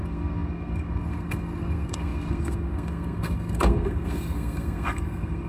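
Trunk latch of a 2025 Toyota Camry releasing, one sharp clunk about three and a half seconds in as the trunk lid pops open, over a steady low hum.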